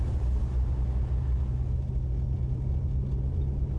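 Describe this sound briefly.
Jeep engine running steadily while driving along a wet road, heard from inside the cab as a constant low hum under road noise.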